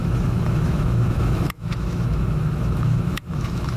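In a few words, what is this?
rumble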